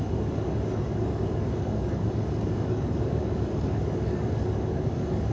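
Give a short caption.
Steady cabin noise inside a Bombardier CRJ-700 regional jet in its climb: a constant low rush of airflow with the drone of its rear-mounted GE CF34 turbofans, unchanging throughout.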